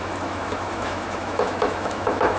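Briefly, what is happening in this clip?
Kitchen knife knocking against a metal baking tray while cutting coconut barfi into pieces.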